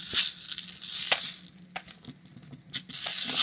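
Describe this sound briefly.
Nerds candies rattling and swishing as a hand stirs them around a clear plastic bowl, in two bouts of hissy rustling with a few light clicks.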